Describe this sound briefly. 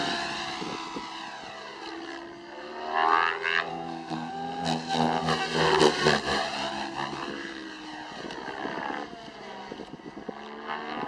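Radio-controlled helicopter flying 3D aerobatics.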